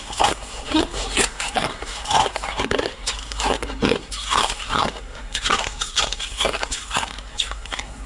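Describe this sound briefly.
A person biting and chewing clear hard ice, close to the microphone: a continuous run of sharp cracks and crunches as the ice breaks between the teeth.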